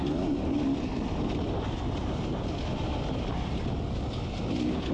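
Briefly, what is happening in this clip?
Beta enduro motorcycle's engine running under changing throttle while riding a dirt track, its note rising and falling, over a steady rough hiss of wind and tyre noise.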